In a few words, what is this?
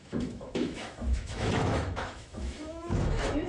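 livestock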